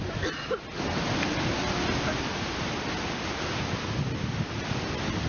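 Steady rushing noise of a large waterfall and its river, mixed with wind buffeting the microphone.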